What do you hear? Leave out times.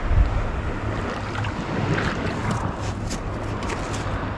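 Steady wind on the microphone over shallow sea water.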